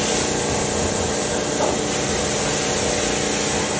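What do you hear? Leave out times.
Kitamura Mycenter HX300iF horizontal machining center running under power: a steady hum and whir of its motors.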